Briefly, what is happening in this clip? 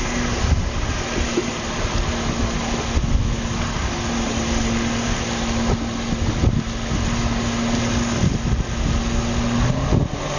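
Water jetpack's floating engine-driven pump unit running steadily.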